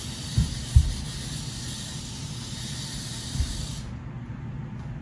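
Steady hiss and low rumble with three dull thumps as a small wheeled robot is handled and pushed on a paper-covered tabletop. The loudest thump comes about a second in.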